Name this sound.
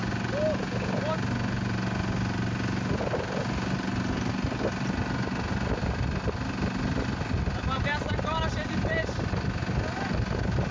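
boat engine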